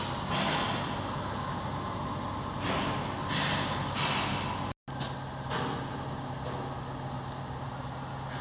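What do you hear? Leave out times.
Diesel engine of a heavy mobile crane running steadily.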